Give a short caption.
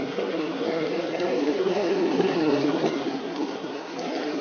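Cabin noise inside a moving shuttle bus.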